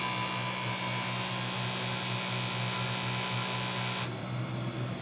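Creality Falcon 2 Pro enclosed laser cutter running while it cuts cork: a steady machine hum with a hiss over it. The hiss drops away about four seconds in, leaving a quieter hum.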